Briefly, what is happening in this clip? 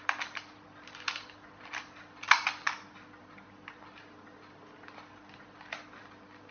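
Irregular sharp clicks and light knocks of small plastic parts as a clockwork toy tractor's clear plastic gearbox and its plastic gears are handled and turned by hand.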